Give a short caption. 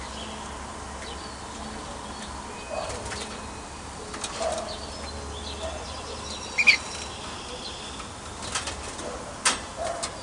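Young hen canaries in a wire flight cage giving short, scattered chirps and call notes, with wing flutters and sharp taps as they hop and fly between perches.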